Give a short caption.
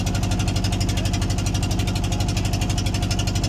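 Boat engine running steadily, a constant low drone with a fast, even pulse.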